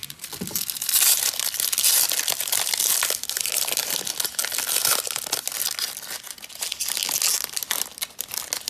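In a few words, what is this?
foil wrapper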